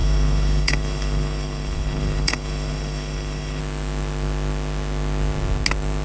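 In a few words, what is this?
mains hum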